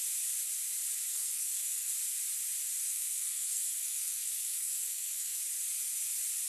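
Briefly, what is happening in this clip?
Air hissing out of a truck tire through its valve stem as the valve core is unscrewed.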